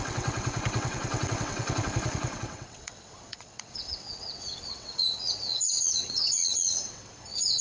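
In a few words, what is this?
vehicle engine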